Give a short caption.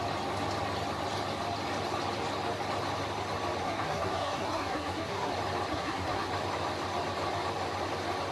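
A 1988 Miele WS 5406 front-loading washing machine running steadily mid-cycle, with a continuous motor hum and its drum turning with water and laundry.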